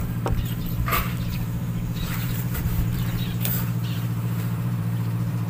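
A motor's steady low hum, with a few faint short chirps about one second and three and a half seconds in.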